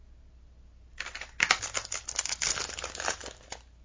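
Thin clear plastic snack packet crinkling as it is pulled from its cardboard box and handled: a dense run of crackles starting a little over a second in.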